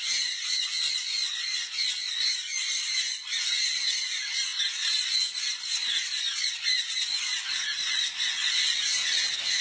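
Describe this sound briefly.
Many sun and jenday conures screeching at once: a loud, unbroken din of shrill, high-pitched calls.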